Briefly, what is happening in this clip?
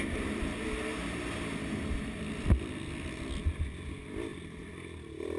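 Dirt bike engine heard from on board, revving up and falling back again and again as the rider works the throttle through the gears, with sharp knocks here and there.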